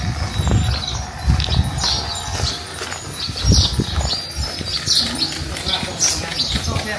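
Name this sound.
traffic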